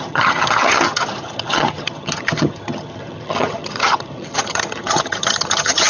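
Plastic shrink-wrap and pack wrappers crinkling and rustling as a sealed trading-card box is unwrapped and its packs are handled, with a few sharp taps and knocks in between.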